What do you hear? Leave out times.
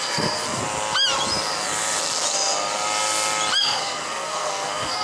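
Herring gull calling.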